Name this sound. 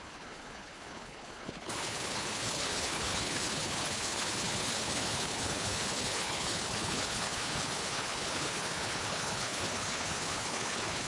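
water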